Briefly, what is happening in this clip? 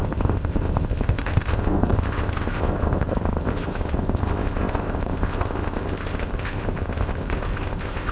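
Wind rushing over the microphone of a mountain biker's camera while riding downhill, with the steady rumble of tyres on the trail and small rattles and clicks from the bike.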